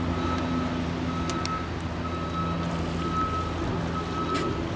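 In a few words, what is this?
reversing alarm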